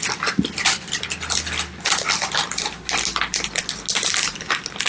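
Packaging being handled, crinkling and rustling in quick, irregular crackles.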